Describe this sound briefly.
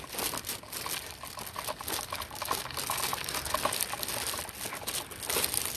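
Footsteps with crunching and crackling underfoot, an irregular run of short crackles.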